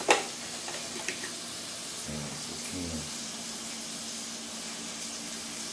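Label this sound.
pouring drink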